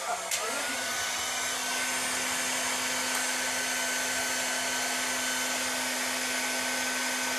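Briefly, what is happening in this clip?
Handheld hairdryer running steadily, its motor hum and whine over the rush of blown air.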